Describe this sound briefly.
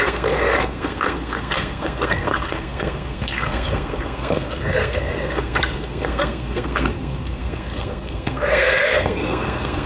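Close-miked chewing of bakso meatball and noodle soup: a run of wet mouth clicks and smacks.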